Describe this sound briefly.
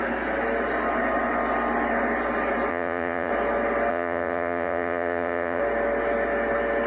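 Diesel locomotive running, played back on a TV and heard through its speaker: a steady drone with a few faint steady tones, over a low electrical mains hum.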